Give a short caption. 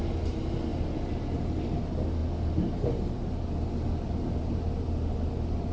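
Interior running sound of a Tokyo Metro 05 series train at speed: a steady low rumble and hum from the wheels and motors.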